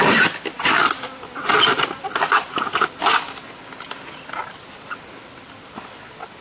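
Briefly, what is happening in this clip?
Short crackling, tearing strokes from a banana tree trunk as its layers are worked apart by hand, in two bursts, over a steady high insect drone.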